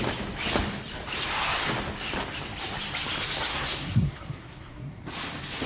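Paintbrush scrubbing oil paint onto a canvas in repeated rasping strokes, with one thump about four seconds in and a last short flurry of strokes near the end.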